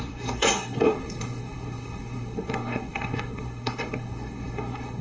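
Mostly near silence with faint handling noises of a plastic fuel tank, rubber fuel line and spring clamp being worked with pliers: two short clicks about half a second and a second in, then scattered light ticks.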